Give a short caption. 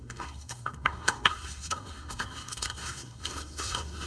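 K&N oil filter being spun on by hand onto its threaded mount on a C6 Corvette's oil pan: light, irregular scraping and clicking of a gloved hand turning the metal filter can.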